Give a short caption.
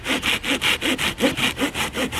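Silky GomBoy folding pruning saw cutting through a dry fallen branch, in quick, even back-and-forth strokes. The sawing comes in three bouts with two short pauses between them.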